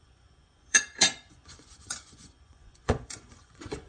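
Metal spoon clinking and scraping against a stainless-steel bowl as oil is spread over its bottom. Two sharp ringing clinks about a second in, then lighter scrapes and duller knocks.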